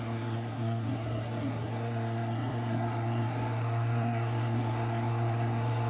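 Outboard motor of an open passenger boat running steadily at cruising speed, a loud even hum that holds one pitch.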